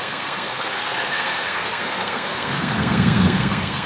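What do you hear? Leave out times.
Heavy rain pouring down in a storm with strong gusting wind, a steady hiss.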